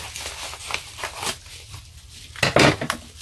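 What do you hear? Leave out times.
Yellow padded mailer envelope being opened and handled: irregular crinkling and rustling of the envelope.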